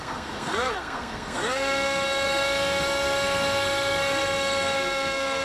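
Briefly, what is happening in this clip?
FPV model plane's motor and propeller whining steadily, heard from on board.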